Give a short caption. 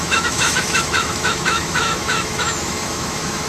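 Chicken clucking.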